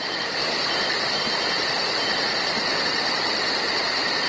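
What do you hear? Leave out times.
A faint chorus of chirping insects, crickets or katydids.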